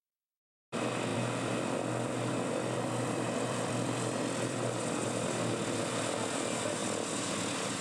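Radial piston engines of a four-engine WWII bomber running with the propellers turning: a loud, steady drone that cuts in suddenly about half a second in.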